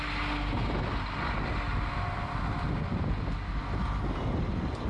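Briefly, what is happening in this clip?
Irish Rail 22000 class diesel multiple unit passing close by: a steady rumble of its underfloor diesel engines and its wheels on the rails as the carriages go past.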